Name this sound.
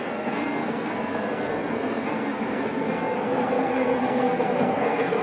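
metro train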